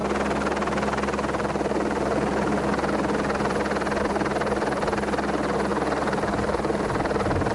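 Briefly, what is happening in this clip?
Helicopter running close and loud.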